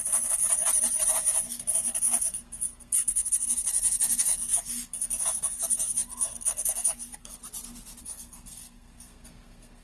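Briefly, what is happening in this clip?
Pencil scratching on drawing paper.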